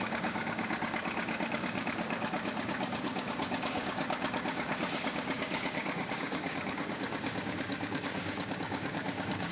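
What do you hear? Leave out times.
Single-cylinder diesel engine of a drum concrete mixer running steadily and loudly, driving the mixer through a belt pulley and chain, with a few short sharp knocks now and then.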